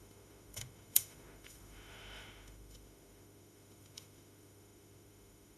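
Small plastic clicks of LEGO Technic parts being handled and pulled apart, with one sharp snap about a second in and a couple of softer clicks, over a faint steady room hum.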